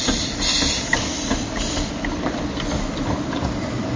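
Small narrow-gauge steam locomotive, Bunty, moving slowly, hissing steam in bursts from low by its cylinders over a steady low rumble. The hiss is loudest about a second in, and there are scattered light clicks from the wheels on the track.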